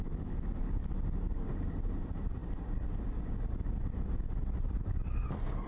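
Silent for about half a second, then loud, steady low road and engine noise of a car driving and speeding up, heard through a dashcam's microphone inside the car. A few sharp clicks come near the end.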